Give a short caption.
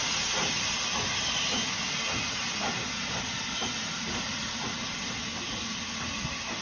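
Steam tank locomotive hissing steam as it moves off and runs away along the track.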